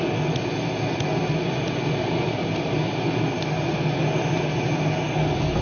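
Steady jet engine noise heard from inside a carrier fighter jet's cockpit, with a few faint clicks.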